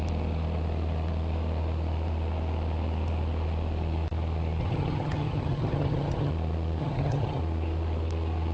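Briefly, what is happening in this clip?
Cessna 172's piston engine and propeller droning steadily, heard inside the cabin.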